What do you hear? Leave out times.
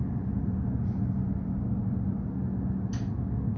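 Steady low hum and rumble inside a Rhaetian Railway electric train car, with a few faint clicks.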